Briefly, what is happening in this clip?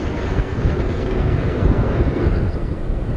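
Boeing CH-47 Chinook tandem-rotor military helicopter flying past, with the rapid beat of its rotors and engine noise.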